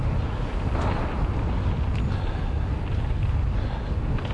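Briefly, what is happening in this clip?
Wind buffeting an action camera's microphone on a mountain bike descending a dirt trail, with tyres rolling over the dirt and scattered knocks and rattles from the bike over bumps.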